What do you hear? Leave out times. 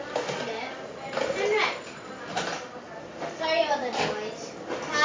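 Children's voices, unworded calls and chatter, with a few short knocks in between.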